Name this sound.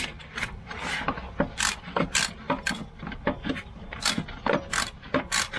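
ratchet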